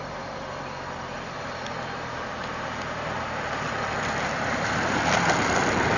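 An SUV following a time-trial cyclist approaches at low speed. Its engine hum and the road noise of the tyres and bicycle wheels grow steadily louder as they draw near.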